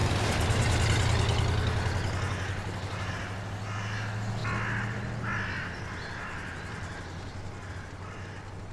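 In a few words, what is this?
pickup truck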